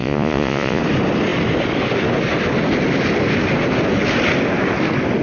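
Small waves washing in over sand at the shoreline, a steady rush of surf that swells to a brighter hiss about three-quarters through, with wind rumbling on the microphone.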